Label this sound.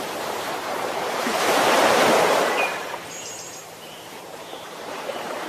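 ocean waves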